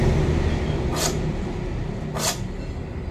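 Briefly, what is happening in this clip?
A small hand blade sawing and scraping through the woody roots of a wisteria bonsai stock, in uneven scratchy strokes that swell and fade several times.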